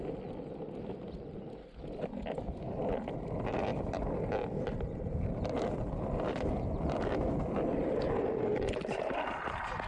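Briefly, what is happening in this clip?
Longboard wheels rolling over rough asphalt: a steady, loud rumble.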